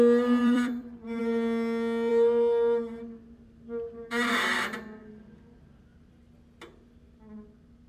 On the 't Steen pontoon, terrible gnashing of the pillars, while rising tide on the Schelde river.